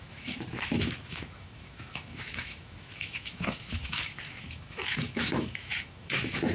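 A small puppy tugging and shaking a fabric gardening glove on a wooden floor: irregular bursts of scuffling and rustling, starting about half a second in and busiest in the second half.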